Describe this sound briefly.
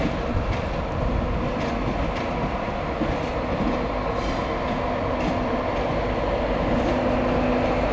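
Mark 4 coaches of a Class 91-hauled set rolling slowly into the platform over pointwork, the wheels clicking and clacking over the rail joints.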